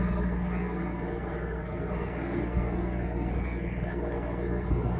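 A ship's engine and machinery running, a steady low drone, with a couple of brief knocks about halfway through and near the end.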